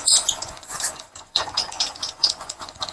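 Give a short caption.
Light clicks, taps and scratches of tools and wood being handled on a workbench, opening with one sharp click.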